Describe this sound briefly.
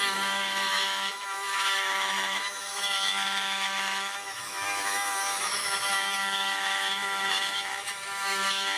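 Oscillating multi-tool running steadily as its blade cuts about 3 mm deep around the plastic housing of a Volvo alarm siren, a continuous high buzz that dips and swells slightly as the blade bites into the case.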